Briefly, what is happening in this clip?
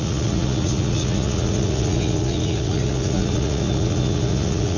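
Gyrocopter's engine and propeller droning steadily in cruising flight, heard from inside the cockpit, with an even hiss above the drone and no change in pitch.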